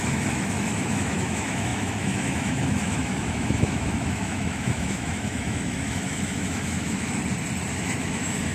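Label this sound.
train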